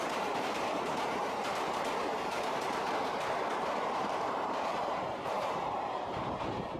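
Indian Railways express passenger coaches rushing past at speed, their wheels clattering over the rail joints in quick repeated clicks over a loud steady rush. The noise eases a little about five seconds in as the tail of the train goes by.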